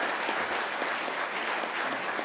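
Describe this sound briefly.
Audience applauding: many hands clapping in a dense, steady round of applause.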